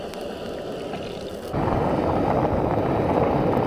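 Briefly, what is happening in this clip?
Gas camp stove cooking outdoors, a steady hiss with wind gusting on the microphone.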